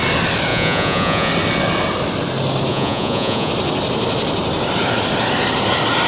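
Electric ducted fan of a radio-control jet model (80mm EDF) whining in flight over a steady rush of air, its high whine rising in pitch about four and a half seconds in as the fan spools up.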